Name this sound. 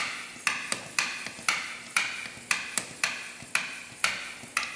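vacuum pump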